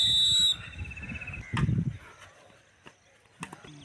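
A coach's whistle blown once, a short, loud, high-pitched blast lasting under a second. A shorter sharp burst follows about two seconds in.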